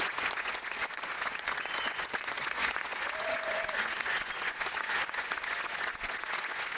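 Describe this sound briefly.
Audience applauding steadily and loudly after a trumpet concertino performance ends.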